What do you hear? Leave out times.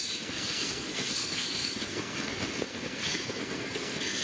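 Freight cars of a long manifest train rolling past close by: steady noise of steel wheels on rail.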